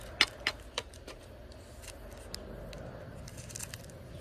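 A quick run of sharp clicks and crackles in the first second or so, then a few fainter ticks.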